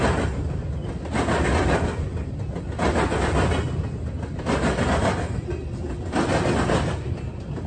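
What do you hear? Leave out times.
Freight train's covered hopper cars rolling over a railroad diamond crossing.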